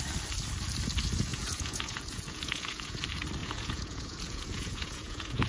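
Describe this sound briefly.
Bicycle tyres rolling over a wet gravel track: a steady crackle and patter of small stones over a low rumble.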